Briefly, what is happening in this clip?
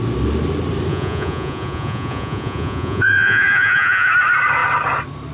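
Cars driving past slowly one after another, engines running with a steady low drone. Two loud, high-pitched, wavering squeals.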